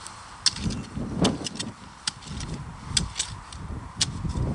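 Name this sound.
spade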